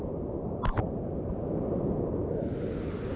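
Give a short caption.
Steady, loud rumbling roar of water rushing over a rocky dam.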